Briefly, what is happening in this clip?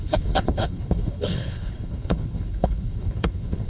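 Steady low rumble of a car on the move, heard from inside the cabin.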